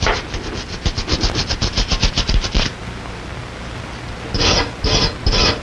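Gunsmith's hand tools working metal and wood. A quick run of short scraping strokes, about nine a second, lasts some three seconds; after a pause come a few slower, longer rasping strokes.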